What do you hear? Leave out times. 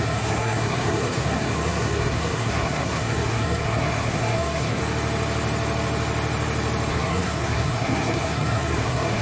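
A mobile car baler's power unit and hydraulics run steadily while its grab arm swings a scrap car into the press box.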